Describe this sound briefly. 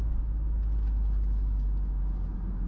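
Steady low rumble of a car being driven: engine and road noise.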